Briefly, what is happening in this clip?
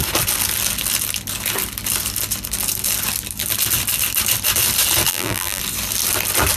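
A freshly sharpened hatchet chopping through a plastic-wrapped napa cabbage onto cardboard, testing its edge.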